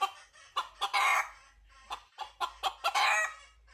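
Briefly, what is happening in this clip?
Red junglefowl rooster calling to hens: rapid runs of clucks broken by short pauses.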